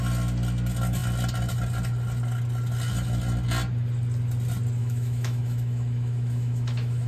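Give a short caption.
Microwave oven running with a light bulb inside.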